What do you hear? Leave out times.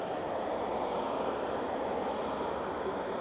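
Road traffic on a busy main road.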